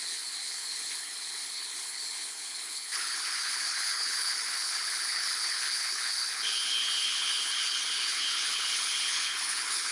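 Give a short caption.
Angle grinder with abrasive sanding and polishing discs working a steel sword blade: a steady grinding hiss with a high whine, in several stretches that change with each disc.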